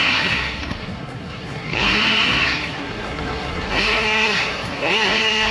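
Husqvarna 572XP two-stroke chainsaw revving up to full throttle in four short bursts, falling back to a lower running note between them, the high note warbling at each burst.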